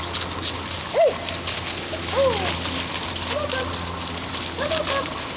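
Labrador puppies yipping and whimpering, short high cries that rise and fall, about one a second, the loudest about a second in.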